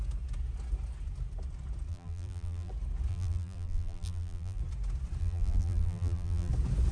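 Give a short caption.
A vehicle driving slowly over a rough dirt road, heard from inside the cabin: a steady low rumble with scattered small knocks and rattles.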